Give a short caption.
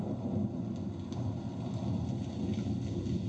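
Thunderstorm.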